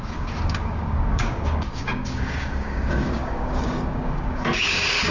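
Small clicks and rubbing of a pencil and hands handling a metal plate on a workbench, then a corded angle grinder cuts in suddenly about three-quarters of the way through, running loud and steady as it cuts the plate.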